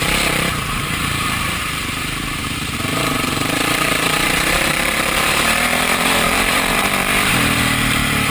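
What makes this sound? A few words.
dirt bike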